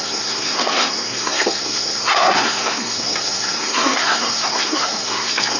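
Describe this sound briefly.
Shallow muddy water splashing and trickling as hands grope through it and fish are tipped into a bucket of water.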